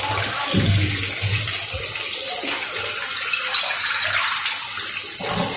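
Water poured in a steady stream from a bowl into a wok of chicken and potato curry, splashing into the cooking curry.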